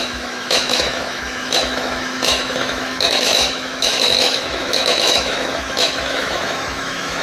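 Electric hand mixer whirring as its beaters cream butter and margarine, the beaters clicking against the bowl about once a second. The motor cuts off near the end, once the mixture is creamy.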